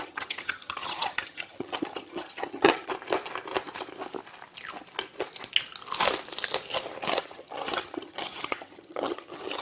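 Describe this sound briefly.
Close-miked eating: biting into and chewing fried chicken, a dense run of short mouth clicks and crunches.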